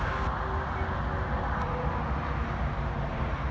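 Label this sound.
train horn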